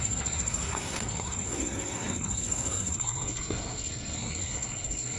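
Insects trilling: a steady, high-pitched, rapidly pulsing buzz, with a couple of faint clicks a little over half a second in.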